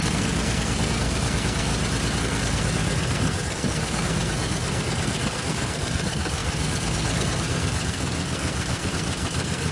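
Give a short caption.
An engine idling steadily at an even speed throughout.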